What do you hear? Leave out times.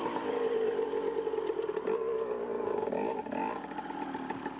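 Yamaha YZ250 two-stroke dirt bike engine revving hard up and down as the bike climbs a hill, its pitch rising and falling over and over.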